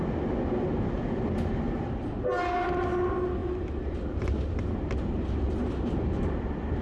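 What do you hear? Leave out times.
Keio 1000 series electric train running through a tunnel, heard from inside the front car: a steady rumble with scattered clicks of the wheels on the rails.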